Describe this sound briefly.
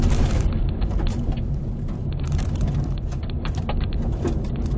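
Loose gravel pelting the underbody and wheel wells of a stock 2012 Mazda 3 as it drives fast on a gravel road, a dense, rain-like patter of stone hits over a steady tyre and road rumble, heard from inside the cabin.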